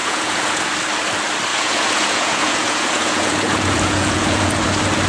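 Sea washing against shoreline rocks, with the steady low drone of a fishing boat's engine, which swells louder about two-thirds of the way through.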